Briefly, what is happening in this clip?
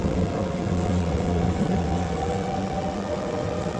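Interior of a C751B metro train: the traction motors whine in several tones that climb steadily in pitch as the train accelerates, over the steady rumble of the wheels on the track.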